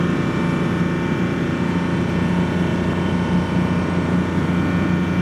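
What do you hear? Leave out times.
Steady drone of a running diesel engine at a railway station, a few level tones held without change.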